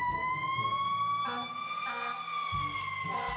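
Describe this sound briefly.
Fire truck siren wailing in slow rising and falling sweeps.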